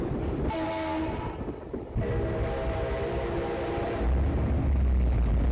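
Multi-chime train horn sounding a chord in two blasts, a short one about half a second in and a longer one from a little after one and a half seconds in, the audio boosted until it distorts and clips. A heavy low rumble sets in near the end.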